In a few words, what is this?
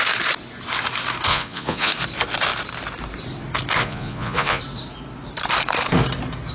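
kitchen utensils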